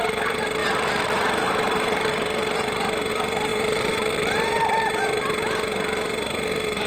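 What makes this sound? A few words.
burp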